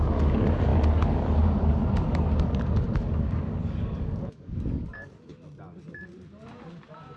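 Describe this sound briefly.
A mountain bike rattling over a cobblestone road.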